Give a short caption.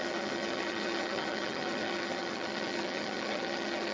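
Electric motor of a woodworking machine running steadily: a constant hum with several fixed tones, without distinct cutting strokes.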